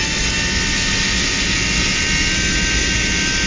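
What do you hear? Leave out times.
Cordless electric screwdriver running, driving a small screw into a carbon-fibre drone frame.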